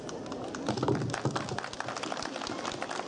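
A crowd applauding, many hands clapping at once at a steady level.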